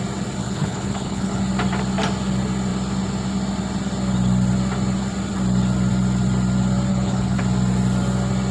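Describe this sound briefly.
Case backhoe loader's diesel engine running steadily, rising and falling with the hydraulic load as the arm digs and lifts sand into a dump truck. A few sharp knocks now and then.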